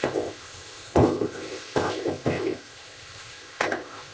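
A metal ladle scraping and knocking against a metal pan as boneless chicken pieces are stir-fried in spiced oil, over a steady sizzle. There are about six strokes; the loudest comes about a second in.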